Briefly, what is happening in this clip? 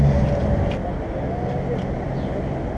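City street traffic: a steady run of vehicle engines and tyres.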